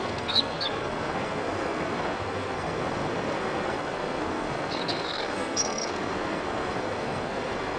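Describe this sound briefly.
Waterfall water rushing over rock ledges as a steady, loud noise.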